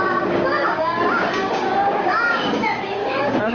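A group of children talking and calling out all at once: a steady, overlapping chatter of high voices with no single speaker standing out.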